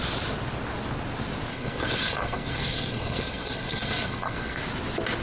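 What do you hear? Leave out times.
Paper worksheet being handled and moved about by hand: faint rustles and light ticks.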